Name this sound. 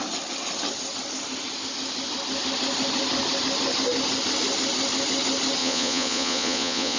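pressure washer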